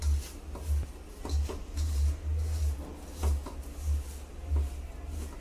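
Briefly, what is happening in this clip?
A hand rubbing and tossing dry flour mixed with a little oil in a steel plate.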